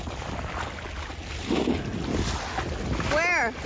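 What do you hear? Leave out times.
Wind buffeting the microphone over small waves lapping against the bank.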